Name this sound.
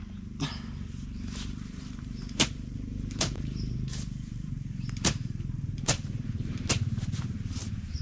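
slasher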